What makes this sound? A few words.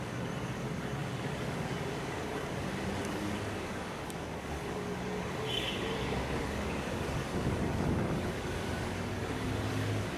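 traffic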